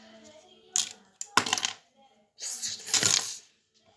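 Small hard objects clattering: a sharp click about a second in, then a burst of rattling and a second, longer stretch of rattling and scraping.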